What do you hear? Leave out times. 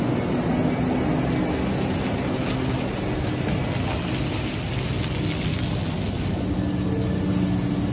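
Large hydraulic excavator's diesel engine running steadily under working load.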